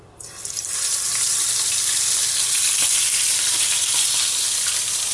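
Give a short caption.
Masala-coated kingfish roe sizzling in hot coconut oil in a nonstick frying pan.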